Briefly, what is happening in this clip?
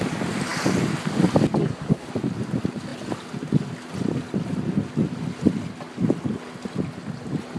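Wind buffeting the microphone in irregular gusts over the rush and splash of water past the hulls of a small multihull sailboat under way at speed.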